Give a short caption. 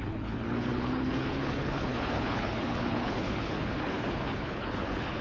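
Honda TRX 250EX quad's single-cylinder four-stroke engine running under way, its pitch rising and falling again and again as the throttle is worked.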